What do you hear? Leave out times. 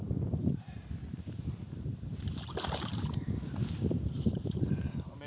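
Wind buffeting the microphone in a steady low rumble, with water sloshing in an ice-fishing hole as a northern pike is held and moved about in it.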